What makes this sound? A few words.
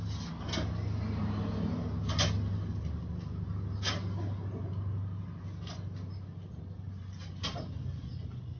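breathing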